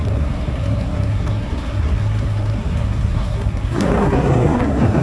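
Adventure motorcycle engine running at a steady low speed with an even hum. About three and a half seconds in, the sound changes suddenly to a louder, rougher rumble.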